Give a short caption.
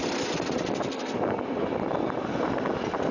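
San Francisco cable car running along its track, a steady loud rumble and rattle from its wheels and running gear on the rails, with a few sharp clicks.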